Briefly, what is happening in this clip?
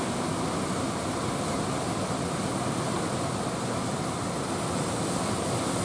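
Heavy surf.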